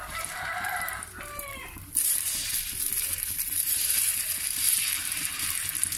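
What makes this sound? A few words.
frying batter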